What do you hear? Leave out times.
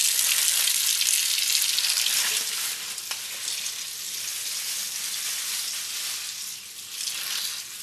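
Kitchen faucet running into a stainless steel bowl in the sink, the spray rinsing spinach leaves, with a few knocks along the way.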